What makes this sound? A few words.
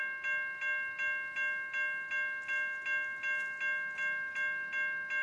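crossing bell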